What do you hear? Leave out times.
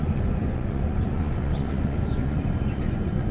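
Steady outdoor harbour ambience: a constant low rumble with faint distant hum and a few small ticks.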